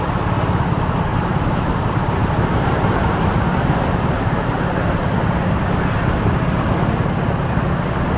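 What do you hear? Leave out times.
City street traffic running steadily.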